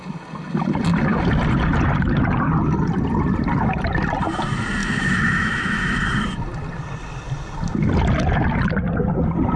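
Scuba diver breathing through a regulator underwater, heard from the camera on the diver. There are two long rushes of exhaled bubbles, the first starting about half a second in and the second about seven and a half seconds in, with a quieter pause between them.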